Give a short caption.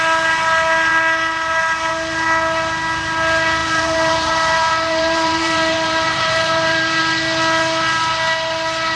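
Freight train of hopper cars rolling through a rail yard, with one steady high-pitched whine held over the rumble the whole time.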